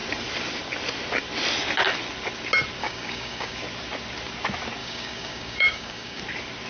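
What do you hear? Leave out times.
Wooden spoon knocking and scraping against a ceramic plate while scooping fried rice, with soft eating sounds between; a few sharp clicks.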